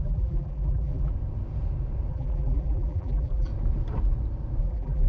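Steady low rumble of a car driving slowly, engine and tyre noise heard from inside the cabin.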